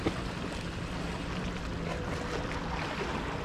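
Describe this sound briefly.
Sea water washing against the rocks of a breakwater, with the steady low hum of a boat engine out on the water. A few brief knocks stand out along the way.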